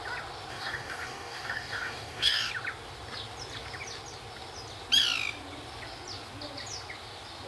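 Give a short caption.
A bird calling.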